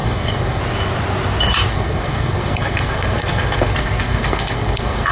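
Scattered light metallic clicks and clinks as scooter CVT drivetrain parts are handled and set against each other, the loudest about two seconds in, over a low steady background hum.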